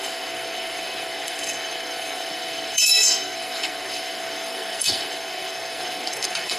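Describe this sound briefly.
Metal drum-brake springs and hardware clinking as they are worked loose with vice grips and by hand.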